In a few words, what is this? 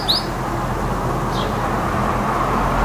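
canary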